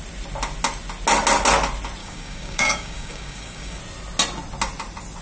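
A spoon stirring grated bottle gourd cooking in milk cream in a pan, with irregular scrapes and clicks against the pan, several close together about one and a half seconds in.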